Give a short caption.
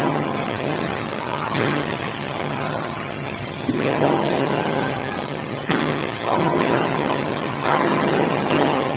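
Bowling alley din: bowling balls rumbling down the wooden lanes and pins crashing in repeated swells, with a few sharp knocks.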